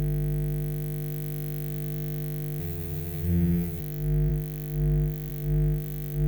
Sound effects > Other mechanisms, engines, machines
Sonido magnetico semaforo estacion de control Montevideo
The artist captures the electromagnetic sound of a trafic light control box in the old city of Montevideo. Recorded with a homemade electromagnetic microphone. plunger in a basement with reverb.